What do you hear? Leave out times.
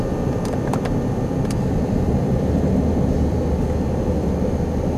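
Steady rumble of a moving vehicle, engine and road noise, with a few faint ticks.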